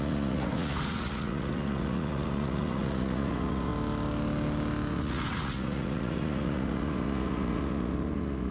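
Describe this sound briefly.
Towable wood chipper with a twin-cylinder Honda engine running steadily at speed.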